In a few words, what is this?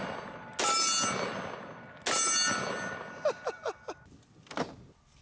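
revolver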